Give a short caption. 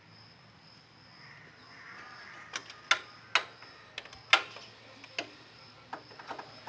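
A socket wrench clicking and knocking on metal as the oil drain bolt under a Bajaj Discover's engine is tightened after an oil change.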